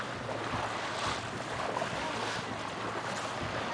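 Water rushing and splashing along the hull of a moving boat, with wind buffeting the microphone and a steady low hum underneath.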